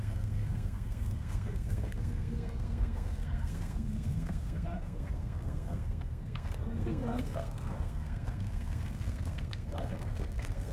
Riccarton Market, Christchurch, New Zealand - Sounds of the market
Zoom H4n, internal mics. Sound next to book stalls.